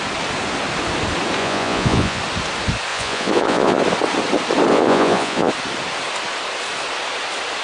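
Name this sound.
stream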